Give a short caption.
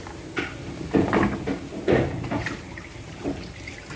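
Chin chin dough pieces deep-frying in hot oil: a steady sizzle and bubbling, with irregular short knocks and clatters throughout.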